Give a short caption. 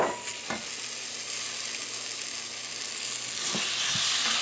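Half-ripe mango pieces frying in hot oil with roasted ground cumin and sugar in a karahi, stirred with a silicone spoon.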